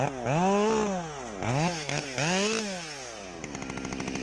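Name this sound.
chainsaw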